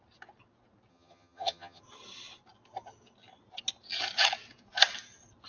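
Handling noise as a handheld radiation survey meter is fitted into its wrist-strap holder: a few small plastic clicks and short rubbing sounds, one click about one and a half seconds in and a cluster near the end.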